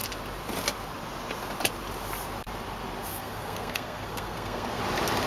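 Cabin sound of a running 2006 Range Rover: a steady low hum with scattered sharp clicks as the gear selector and climate-control buttons and knobs are worked. A brief swell of rushing noise comes about four and a half seconds in.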